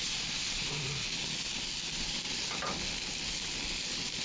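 Venison-and-beef-fat burger patty sizzling steadily on a hot cast iron griddle, with one short click about three seconds in.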